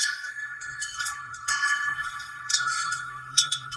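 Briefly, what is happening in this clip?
Metal-tube wind chime ringing continuously as its clapper strikes the tubes again and again, several overlapping bell-like tones ringing on between strikes.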